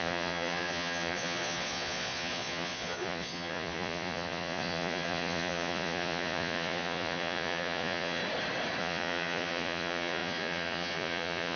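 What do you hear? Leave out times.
Manifest freight train rolling past at close range: a steady, loud noise of steel wheels running on the rails as boxcars, tank cars and covered hoppers go by.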